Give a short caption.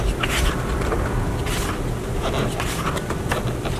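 Pages of a large photo book being turned and smoothed by hand: a string of faint, short paper rustles and brushes.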